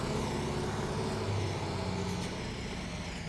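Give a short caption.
Steady engine rumble from vehicles working the landfill, growing louder with a wavering pitch.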